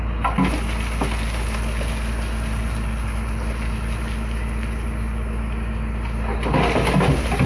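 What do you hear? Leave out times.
Dump truck engine running steadily as the bed tips up.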